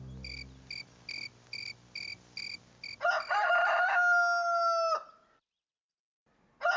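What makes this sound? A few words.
rooster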